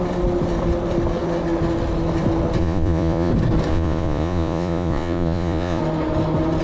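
Expand 5 e-bike riding along: a steady hum from the rear hub motor and the VeeMoto E Huntsman tyres on the path, its pitch creeping slowly upward, over a low wind rumble on the microphone.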